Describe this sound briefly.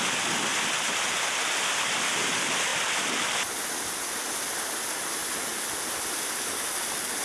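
Small mountain waterfall splashing down over rocks: a steady rush of falling water that shifts abruptly in tone several times.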